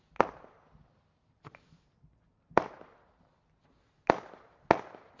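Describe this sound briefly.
Firework reports: about seven loud, sharp bangs at irregular intervals, each trailing a short echo, with a few fainter pops in between.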